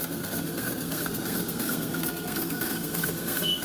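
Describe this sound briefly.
A 5-inch gauge live-steam tank locomotive in steam, giving a steady hiss and rumble.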